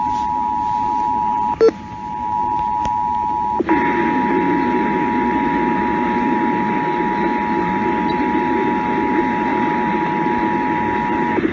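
The Emergency Alert System two-tone attention signal, a steady dual tone, plays through an FM radio's speaker as part of a Required Monthly Test. The tone cuts out briefly about two seconds in, and there is a click about four seconds in, after which a hiss rises beneath it. It stops shortly before the end.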